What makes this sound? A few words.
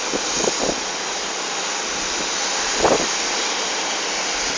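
jet engine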